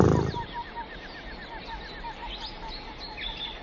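A low purring rumble fades out in the first half second. Then faint small-bird chirps repeat about four times a second, with a few higher calls near the end.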